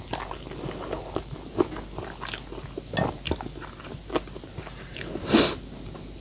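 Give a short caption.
Close-up chewing of mouthfuls of instant noodles, with scattered short clicks and smacks.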